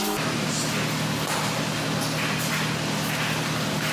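Steady mechanical hum and hiss of a running household machine, with one light knock about one and a half seconds in.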